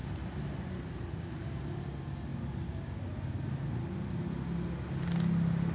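A motor engine running off to one side: a steady low hum that grows louder about four seconds in.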